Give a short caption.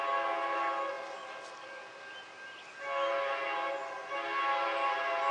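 Approaching diesel freight locomotive's air horn sounding a chord of several notes.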